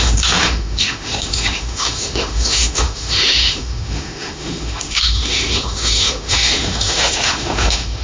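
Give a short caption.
Close-up eating sounds of crispy fried chicken being bitten and chewed.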